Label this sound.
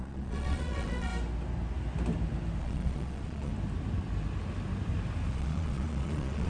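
jeep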